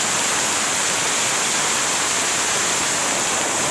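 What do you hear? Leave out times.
Heavy rain falling steadily, a dense even hiss.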